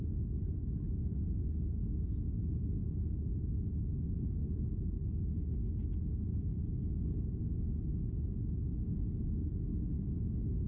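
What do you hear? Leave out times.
Steady low rumble inside the passenger cabin of a Boeing 737-800: the noise of its CFM56-7B jet engines and the airflow around the fuselage, unchanging throughout.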